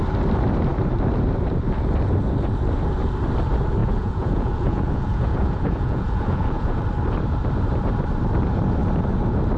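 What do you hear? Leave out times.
Wind buffeting the microphone of a camera on a moving road bicycle: a steady rushing with a heavy low rumble.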